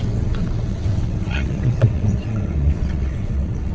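Car's engine and road rumble heard inside the cabin as it rolls slowly, a steady low drone, with a faint click about two seconds in.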